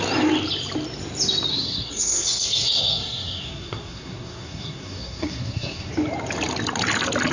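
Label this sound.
water splashing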